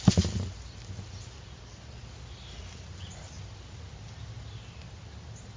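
Hands digging in loose garden soil among dry potato vines: a few short rustles and knocks in the first half second, then only faint outdoor background with a low steady hum.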